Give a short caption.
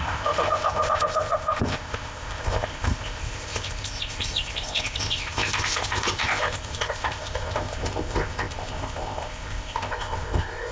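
Flock of chickens clucking.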